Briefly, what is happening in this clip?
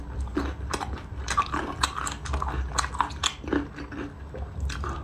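Close-miked eating sounds: wet chewing, sucking and lip smacks from eating saucy crayfish, in quick irregular clicks, with a few louder, longer slurps, about three, spread through.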